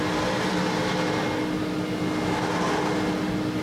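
Robot arm's joint motors and gearboxes whirring as the arm swings a knife through the air, swelling a little mid-move, over a steady low hum.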